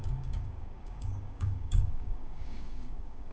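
Computer keyboard typing: a run of separate keystrokes as shell commands are entered, over a low steady hum.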